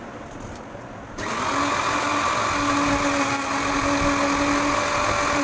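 Electric blender switched on about a second in, its motor running at a steady pitch as it blends milk and oil into an emulsified sauce, stopping near the end.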